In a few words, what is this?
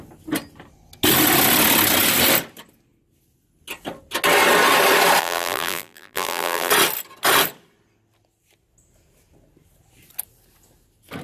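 reciprocating saw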